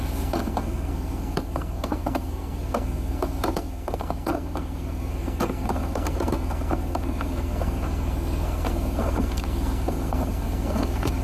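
Engine running steadily at idle, with scattered sharp clicks and knocks, most of them in the first half.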